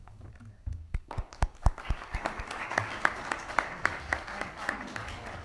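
Small audience applauding in a meeting chamber. A few scattered claps start about a second in, fill out into steady clapping, and stop near the end.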